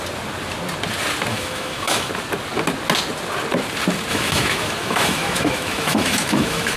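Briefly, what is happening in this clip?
About a dozen scattered sharp clicks and knocks from a tranquilliser dart rifle and its darts being handled and loaded, over a steady faint hiss.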